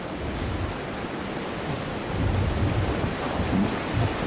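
Whitewater rapid rushing steadily around a raft, with low thumps in the second half.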